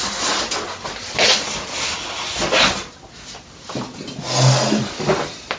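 An empty cardboard shipping box being moved aside: scattered rustling and handling noise, with one sharp knock about one and a half seconds in and a few softer knocks later.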